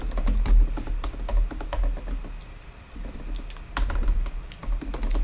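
Typing on a computer keyboard: a quick run of key clicks that thins out briefly around the middle, then picks up again.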